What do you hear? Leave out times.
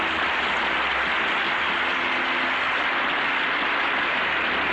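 A large concert audience applauding continuously, a dense, even sound of clapping.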